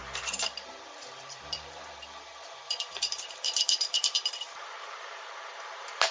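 A non-stick frying pan and wooden chopsticks clinking and tapping as fried food is lifted out onto a cutting board. A few taps come early, then a quick run of light metallic clinks in the middle, and a single clink near the end.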